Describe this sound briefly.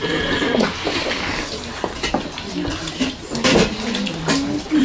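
Bowls, plates and spoons clinking and knocking as a large group eats together, with low murmured voices among them.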